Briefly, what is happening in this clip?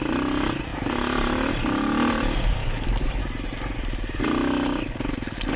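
Off-road dirt bike engine revving up and down as it works along a tight, rough trail, with many sharp knocks and clattering rattles from the bike hitting bumps and brush.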